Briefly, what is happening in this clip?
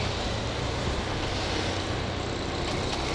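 Honda CB300R's single-cylinder engine running steadily at low speed, mixed with steady wind noise on the microphone, with traffic around it.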